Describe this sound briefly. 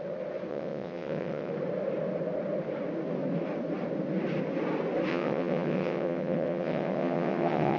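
Film soundtrack: a low, rumbling drone swelling steadily louder.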